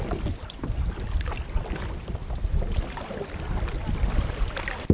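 Water lapping and splashing against a moving kayak's hull in irregular little splashes, with wind rumbling on the microphone.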